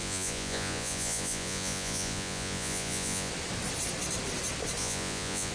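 Marker pen writing words by hand: faint, scattered scratchy strokes.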